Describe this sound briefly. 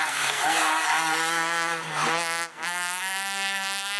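Rally car engines running at high revs, the note shifting through gear changes.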